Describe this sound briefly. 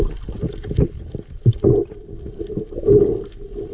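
Muffled underwater sound as a camera picks it up during a freedive: a steady low water rush and gurgle, broken by irregular knocks and clicks.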